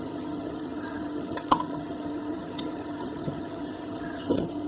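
Raw chicken pieces being put into a bowl: a few light knocks and taps, the sharpest a little before one and a half seconds in, over a steady low hum.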